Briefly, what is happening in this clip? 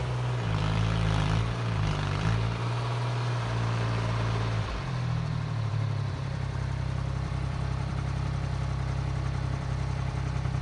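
Sonalika compact tractor's diesel engine, revved up and down over and over as the tractor rears its front wheels into a wheelie.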